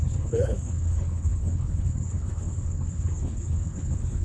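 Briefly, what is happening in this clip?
Steady high-pitched drone of insects (crickets or cicadas) over a low steady rumble.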